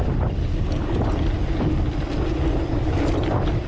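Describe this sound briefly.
Wind rushing over the microphone of a mountain bike descending a rough dirt singletrack, with the bike rattling and knocking over the bumps and a steady buzz underneath.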